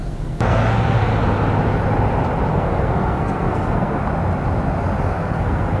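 Steady outdoor vehicle noise: a low rumble and hiss that jumps abruptly louder about half a second in, then holds steady.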